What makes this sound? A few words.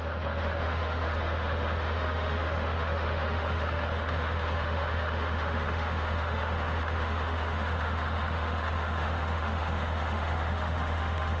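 truck engine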